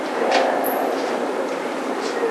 Soundscapes > Urban
250811 05h18 Albi 60ish Rue Rinaldi - Babycrying street ambience
Subject : Date YMD : 2025 August 11 Early morning : Location : Albi 81000 Tarn Occitanie France. NT5 with a omni capsule (NT5-o). Weather : 24°c ish 60% humidity clear sky, little to no wind (said 10km/h, most locations I was was shielded) Processing : Trimmed and normalised in Audacity.